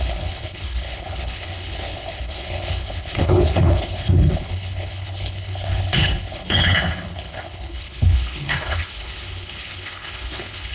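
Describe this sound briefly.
Chicken pieces searing in butter in a frying pan, a steady sizzle with a handful of sharp cracks standing out.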